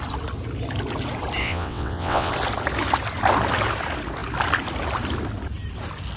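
Footsteps wading through shallow water, with irregular sloshing splashes, over a steady low rumble.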